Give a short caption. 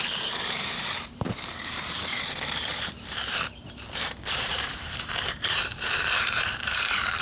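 Steel hand edger scraping along the edge of a freshly poured, still-wet concrete slab against the form board, rounding the slab edge. A rough gritty hiss in several strokes with short breaks between them.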